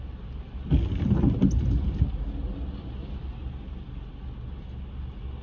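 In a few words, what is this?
windshield wiper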